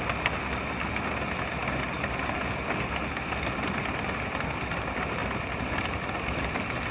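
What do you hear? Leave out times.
A tractor pulling a manure spreader across a field, its engine and spreading beaters giving a steady running noise with a few faint clicks.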